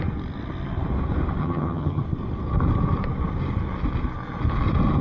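Low wind rumble and handling noise on the microphone, with a couple of dull thumps about two and a half and four and a half seconds in.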